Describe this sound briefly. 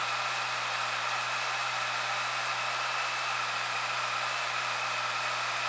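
Honda CBR650F's 649 cc inline-four engine idling steadily, with no revving.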